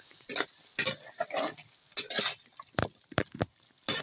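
Metal spatula stirring chicken curry in a metal kadai: a string of short scrapes and clinks against the pan, about two a second, over the sizzle of the cooking curry.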